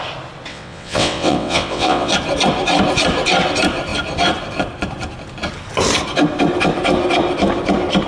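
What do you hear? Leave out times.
Hand rasp scraping along a hickory axe handle: a couple of slow single strokes.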